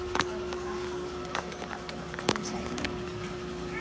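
Handling noise from a phone held close while filming: a few sharp clicks and knocks, the loudest about half a second in and about two and a half seconds in, over a steady background hum.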